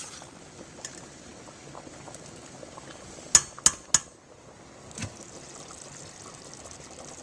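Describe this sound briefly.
Pasta boiling in a stainless steel pot, a steady bubbling hiss, while a utensil stirs it and repeatedly clinks and knocks against the pot's side.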